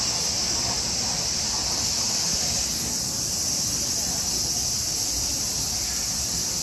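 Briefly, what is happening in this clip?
A chorus of cicadas singing: one steady, high-pitched drone.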